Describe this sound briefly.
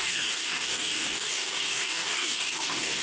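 Hot oil sizzling steadily around two batter-coated fish fillets shallow-frying in a pan.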